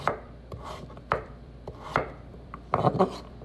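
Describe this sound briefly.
Kitchen knife chopping a peeled potato on a wooden cutting board.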